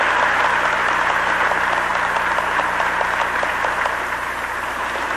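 Crowd applauding: a dense, even clatter of many hands clapping that fades slightly toward the end.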